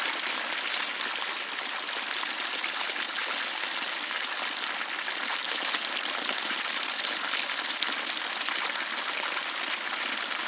Soundscapes > Nature
Loud Small Stream
drops, river, stream, trickle, water, waterstream